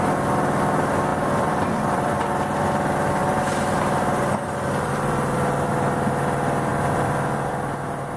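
Electromechanical vibratory feeder running, its two rotary electric vibrators at 1200 RPM shaking the tray deck, with a load of loose fasteners rattling and clattering across the deck and spilling off the end into a plastic bucket. The sound is loud and steady and fades out near the end.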